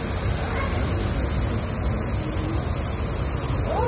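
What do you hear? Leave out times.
Steady, unbroken high-pitched drone of a summer cicada chorus.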